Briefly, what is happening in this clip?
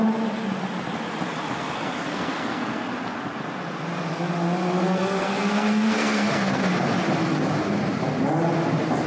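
1965 Saab 96's three-cylinder two-stroke engine accelerating away.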